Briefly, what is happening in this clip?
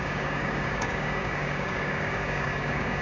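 Steady electrical or fan hum, with a few faint, scattered clicks of keys being typed on a computer keyboard.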